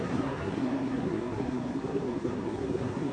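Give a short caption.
Double-deck InterCity passenger train passing close by: a steady rumble of wheels on the rails with a low hum, the coaches going by one after another.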